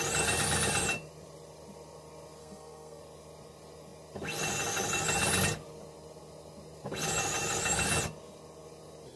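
Industrial sewing machine stitching in three runs of a little over a second each, each opening with a quick rising whine as the machine comes up to speed. A steady low hum carries on in the pauses between runs.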